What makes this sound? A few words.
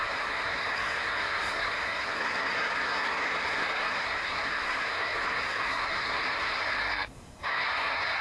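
shortwave radio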